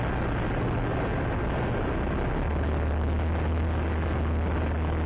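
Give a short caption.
Single-engine propeller airplane's engine and propeller droning steadily, heard loud from inside the cockpit.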